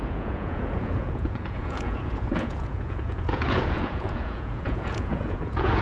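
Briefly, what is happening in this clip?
Fireworks display: a continuous deep rumble of bursting shells.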